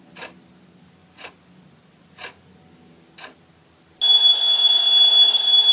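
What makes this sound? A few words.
alarm clock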